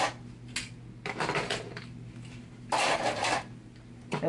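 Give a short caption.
Plastic Beyblade launchers and parts clattering and knocking together as they are gathered up and put away by hand, in three or four short bursts of rattling with quiet gaps between.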